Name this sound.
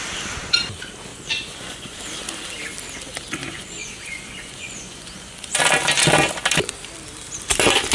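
charcoal embers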